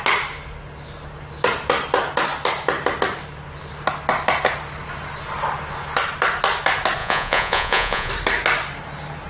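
Small hammer tapping lightly on the glued seam of a plastic HP laptop power adapter case to crack it open. The taps come in quick runs of about five a second, with short pauses between runs.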